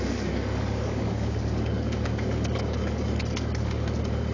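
Cessna 172's piston engine running at idle with a steady low hum, heard from inside the cabin during the landing roll. A high rush of airflow fades about half a second in, and light clicks come from about 1.5 s to just past 4 s.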